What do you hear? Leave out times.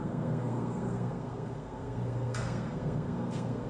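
Electric gearmotor of a stainless steel ribbon blender driving its slow ribbon agitator, running empty with a steady hum.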